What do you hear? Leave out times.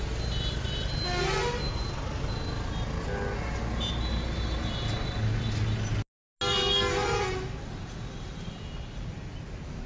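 Busy Indian road traffic: a steady rumble of vehicle engines and tyres, with vehicle horns honking again and again, some short toots and some longer blasts.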